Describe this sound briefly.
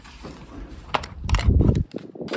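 Handling noise on a phone's microphone: rubbing, knocks and a heavy low rumble as the phone is moved about.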